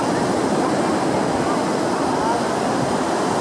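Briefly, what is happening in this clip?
Ocean surf washing onto a sandy beach, a steady rush of noise with no breaks.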